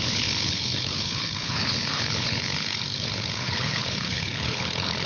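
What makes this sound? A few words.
motorcycles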